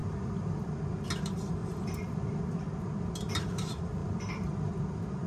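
Several light metallic clinks and knocks from a stainless steel cooking pot as leafy greens are pushed into simmering soup, over a steady low rumble.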